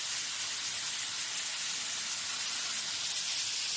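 A waterfall and the rocky stream below it, giving a steady rush of falling and flowing water.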